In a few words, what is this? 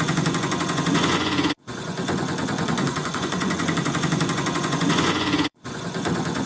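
sound effects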